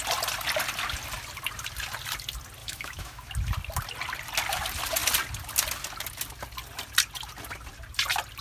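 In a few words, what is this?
water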